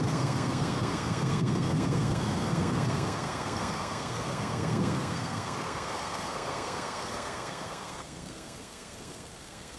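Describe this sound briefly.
Thunderstorm.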